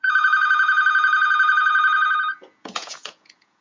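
Telephone ringing: one unbroken warbling ring of about two seconds. A short clatter follows as the phone is picked up to be answered.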